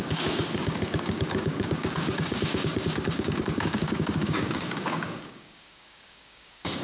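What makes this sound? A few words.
computer keyboard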